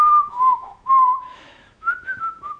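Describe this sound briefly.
A person whistling a tune: one clear pitched line moving in short notes and small slides, with light clicks and knocks of handling underneath.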